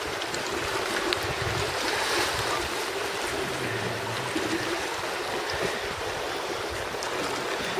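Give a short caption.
Steady wash of sea water against the breakwater and falling rain.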